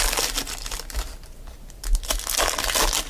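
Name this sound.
card pack wrapper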